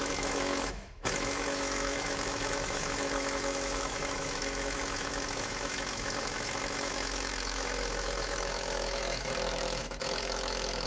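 Cordless impact driver hammering continuously as it backs out a tight, threadlocked seat belt anchor bolt, pausing briefly about a second in before hammering on.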